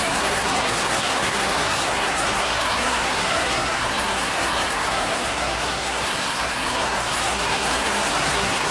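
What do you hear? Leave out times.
Steady rain falling.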